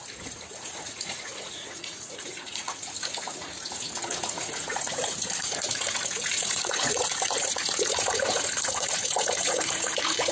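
Rain splashing into a galvanised metal bin brimming with rainwater: a dense patter of drops on the water surface. It grows louder from about three seconds in.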